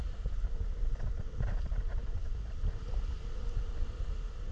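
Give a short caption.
Wind buffeting the microphone in an uneven, gusty rumble, with a faint steady hum underneath.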